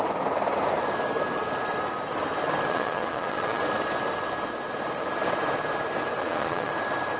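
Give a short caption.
Helicopter turbine engine and rotor running steadily, heard from inside the cabin.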